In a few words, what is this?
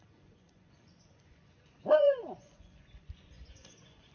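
animal call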